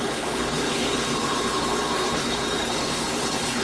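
Steady background hiss with a faint hum, room tone with no distinct event.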